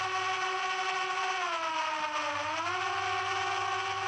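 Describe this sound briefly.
Quadcopter drone's propellers and motors whining steadily.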